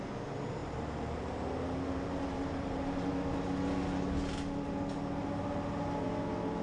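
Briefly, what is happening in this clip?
Inside a moving city transit bus: steady road rumble and rattle.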